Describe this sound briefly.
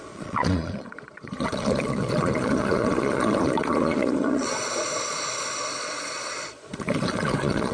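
Scuba diver breathing through a regulator underwater.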